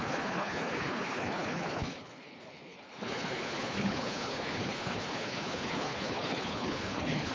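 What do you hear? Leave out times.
Flash-flood water rushing in a loud, steady, unbroken torrent.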